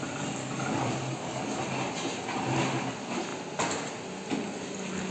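A forklift engine running steadily, its pitch shifting partway through, with a sharp knock about three and a half seconds in.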